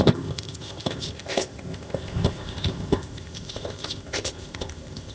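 Bare fingers mixing and squishing rice with dal on a metal plate. Irregular soft wet squelches and small clicks come from fingertips pressing the rice against the plate.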